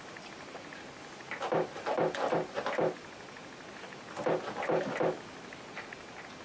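A paintbrush dabbing oil paint onto a stretched canvas: two quick runs of soft taps, about five and then four. The painter is putting in raindrop marks.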